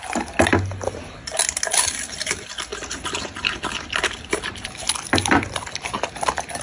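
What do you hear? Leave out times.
Chocolate Labrador retriever eating off a plate: a string of wet licking, lapping and chewing smacks.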